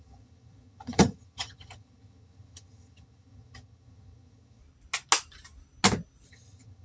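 Makeup palettes and compacts being handled: about six separate sharp clicks and knocks as cases are snapped open or shut and set down on the vanity, the loudest about five seconds in.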